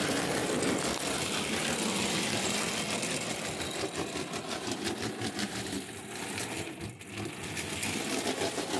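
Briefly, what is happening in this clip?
Model steam locomotive running on its track: the small electric motor's hum with a fast, even rattle of wheels on rail, growing louder and softer in turn.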